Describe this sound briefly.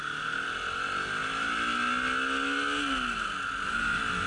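Bajaj Pulsar RS200's single-cylinder engine pulling through the gears under a steady rush of wind.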